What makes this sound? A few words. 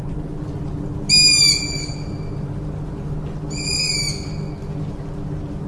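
owl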